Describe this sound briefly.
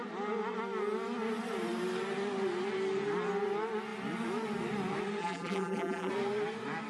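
Several classic 50cc two-stroke motocross bikes racing, their engines revving up and down over one another as the riders work the track.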